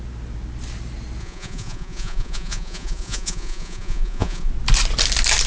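Trading cards being handled with light clicks and rustles, then, about five seconds in, a foil pack of 2019 Topps WWE Undisputed cards being torn open with loud crinkling.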